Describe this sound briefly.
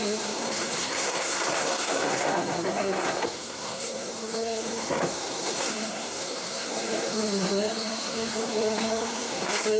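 Upright bagless vacuum cleaner running on carpet.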